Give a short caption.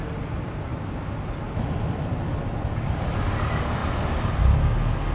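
Road traffic on a busy city street, a steady wash of passing vehicles.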